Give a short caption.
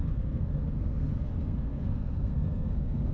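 Van engine and road noise heard from inside the cab while climbing a hill.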